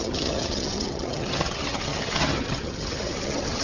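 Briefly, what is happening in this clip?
Clear plastic sheeting being pulled off a seated person, rustling and crinkling irregularly with a few sharper crackles.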